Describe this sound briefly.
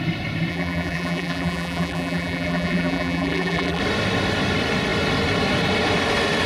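060-DA (LDE2100) diesel-electric locomotive with its Sulzer diesel engine.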